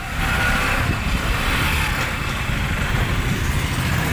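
Bajaj Pulsar NS200 motorcycle's single-cylinder engine running steadily while being ridden, with road and wind noise. The sound drops out completely for a moment just after the start at an edit cut.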